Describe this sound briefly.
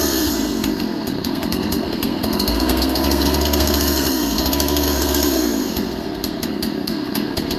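Poulan Pro 255 two-stroke chainsaw running steadily, its pitch climbing and falling back a few times as the throttle is blipped.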